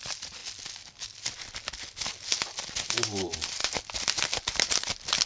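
Plastic bubble-wrap bag crinkling and crackling as it is handled and pulled open by hand, in a dense run of small crackles.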